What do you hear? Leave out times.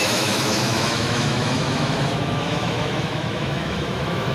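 Twin-engine jet airliner flying overhead and away.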